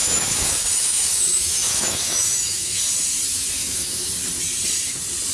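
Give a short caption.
Amtrak passenger train, led by GE P42DC locomotives, passing close at speed.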